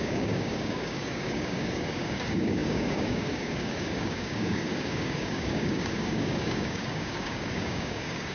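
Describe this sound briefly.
Heavy rain falling steadily, with thunder rumbling low in swells that rise and fade several times.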